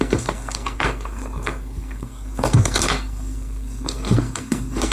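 Scattered light clicks and knocks of hands handling a laptop and its power cable while it is being powered up, with a cluster of sharper clicks about two and a half seconds in.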